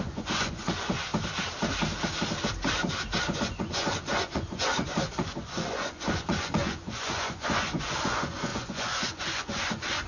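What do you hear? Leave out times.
Rapid back-and-forth scrubbing and wiping of a cloth and pad over a textured plastic car dashboard.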